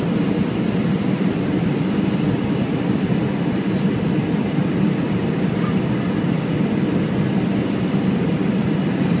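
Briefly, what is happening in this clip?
Steady cabin noise inside an Airbus A321 on final approach: a low, even drone of the jet engine and airflow, heard from a window seat beside the wing.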